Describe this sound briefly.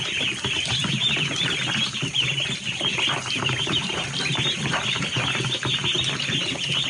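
A crowd of Khaki Campbell ducklings peeping without a break in a dense, high-pitched chorus over a faint low hum.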